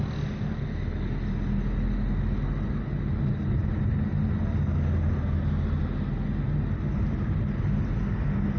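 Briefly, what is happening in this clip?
A car's engine and tyre and road noise, heard from inside the cabin while driving.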